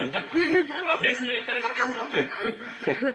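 People snickering and chuckling, mixed with some talk; it quietens near the end.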